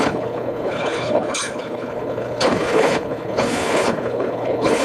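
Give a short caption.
Drill press running with a twist bit cutting into a steel knife tang, a steady grinding.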